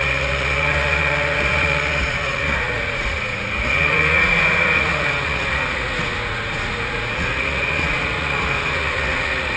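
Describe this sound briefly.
Two-stroke stock-class racing outboard on an A-Stock hydroplane, running hard at race speed. Its pitch wavers and dips several times with throttle and the hull's bouncing over a hiss of wind and spray.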